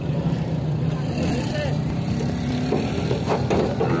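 A low steady engine hum under indistinct voices, with a few sharp knocks near the end as a bull is hauled across a small truck's metal bed toward the tailgate.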